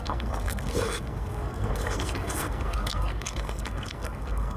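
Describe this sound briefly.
People eating: chewing and biting with many small clicks of utensils against dishes, and a few louder short rushes of sound, likely slurps of noodles, over a steady low rumble.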